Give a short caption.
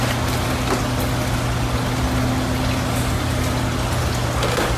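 Steady patter of water with a low hum underneath, and a few faint clicks.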